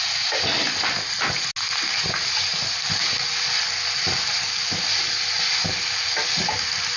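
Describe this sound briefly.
Vermicelli and mushrooms sizzling in a pan of seasoned sauce on a gas burner, stirred with a wooden spoon that knocks now and then against the pan, as the vermicelli cooks and soaks up the liquid.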